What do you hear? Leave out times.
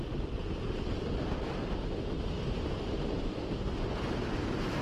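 Wind buffeting the helmet camera's microphone at road speed on a 2016 Zero FXS electric motorcycle: a loud, steady, low rushing with no engine note, as the electric bike runs near silent.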